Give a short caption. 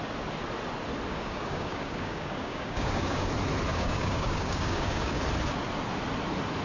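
Steady rush of a mountain stream's cascading water.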